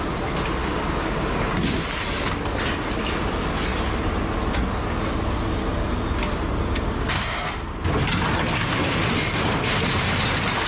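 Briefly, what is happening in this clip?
Scrap metal rattling and clanking without a break, with many sharp knocks mixed in.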